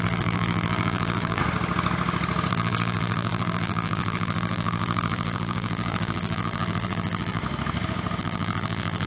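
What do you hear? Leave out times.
A 25-hp Briggs & Stratton engine on a single-axle hydraulic-drive tractor runs steadily while the tractor pulls two trailers. The engine slowly fades as the rig moves away.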